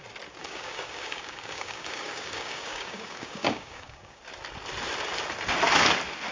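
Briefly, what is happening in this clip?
Black plastic sheeting crinkling and rustling as it is pulled off a wooden pole frame, with poles knocking and cracking.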